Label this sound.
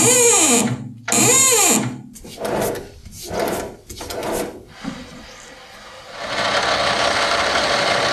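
metal lathe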